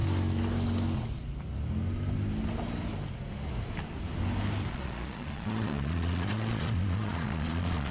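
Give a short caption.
Toyota 4Runner's engine revving up and down as it spins donuts in fresh snow, with the tyres spinning and churning through the snow.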